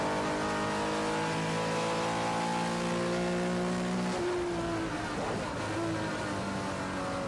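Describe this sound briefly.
Porsche 911 ST's air-cooled 2.5-litre flat-six racing engine running hard under race conditions. The engine note climbs and drops repeatedly through gear changes and lifts.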